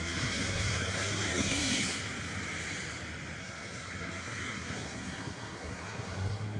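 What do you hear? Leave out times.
Road traffic from cars passing on a main road.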